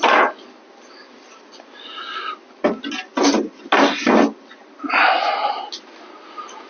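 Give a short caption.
Wooden boards knocking and clattering as they are handled and set down.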